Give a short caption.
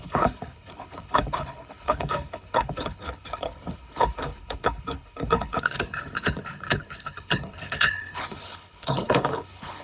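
Small pocket can opener working around the rim of a steel can, a long run of quick, repeated clicking cuts.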